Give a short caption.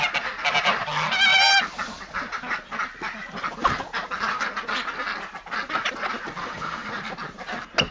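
A flock of domestic geese and ducks calling together.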